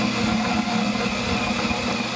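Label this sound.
cordless drill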